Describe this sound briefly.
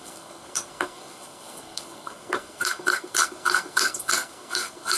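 Kitchen knife cutting a tomato on a wooden cutting board. A few scattered cuts come first.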